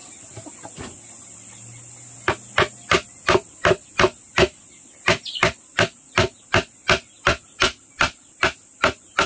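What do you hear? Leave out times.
Insects chirping as a steady high hiss, with a few faint knocks.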